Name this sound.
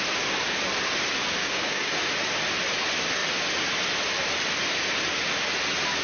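rain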